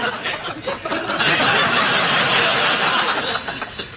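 Studio audience laughing at a joke, dying down near the end.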